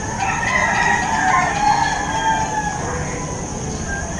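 Rooster crowing: one long, wavering crow starting about half a second in and lasting roughly two and a half seconds.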